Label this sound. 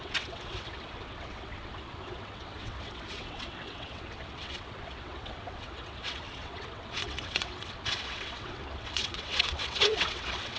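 footsteps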